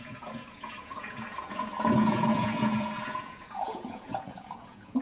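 Toilet flushing with the handle held down and the water supply shut off, so the tank empties into the bowl without refilling. The rush of water swells about one and a half seconds in and dies away toward the end.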